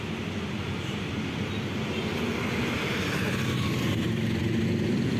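Motorcycle engine running steadily while riding along a road, with road and traffic noise, getting somewhat louder about halfway through.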